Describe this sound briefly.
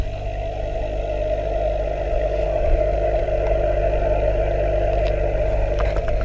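Aquarium pump and air bubbles heard underwater through a GoPro's waterproof housing.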